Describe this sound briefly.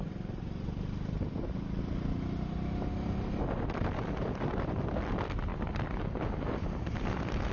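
Wind rushing over the microphone while riding in the open along a road, with vehicle engine and road noise underneath.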